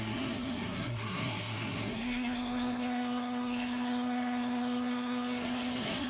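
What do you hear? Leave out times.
Live hardcore band's distorted electric guitar and bass ringing out through the amplifiers in a loud, sustained drone, one steady low tone held throughout, with little or no drumming.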